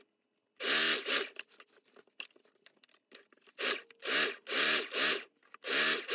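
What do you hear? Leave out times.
Singer electric sewing machine stitching a seam in a series of short runs, the motor speeding up and slowing with each run.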